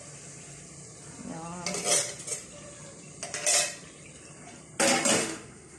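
Metal kitchenware clinking and scraping while cream is emptied from a tin can into a cooking pot: a utensil knocks against the can and the pot in several sharp clanks. The loudest clank comes about three and a half seconds in, and another follows about a second and a half later.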